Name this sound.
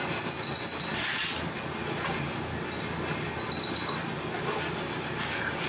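bird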